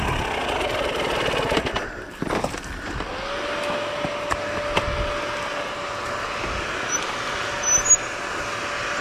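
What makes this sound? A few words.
motorcycle engine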